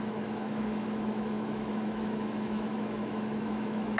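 Steady low electrical hum of a kitchen appliance, with a brief sharp noise near the end.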